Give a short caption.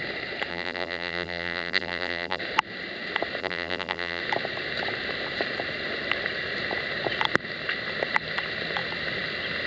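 Heavy rain and rushing water: a steady hiss of water with scattered sharp taps of drops hitting close by.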